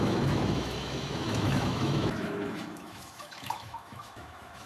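Wood fire burning with a rushing noise inside a large clay tandoor as it is stoked with a long iron rod, dying down about two seconds in; a faint tick later on.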